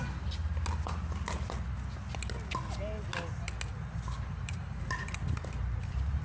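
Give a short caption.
Pickleball drill: sharp, irregular pops of paddles striking a plastic pickleball.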